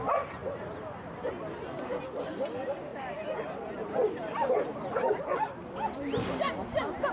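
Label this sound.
dog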